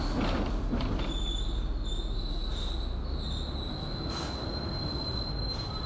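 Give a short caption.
Hong Kong electric tram running along its street rails with a steady low rumble.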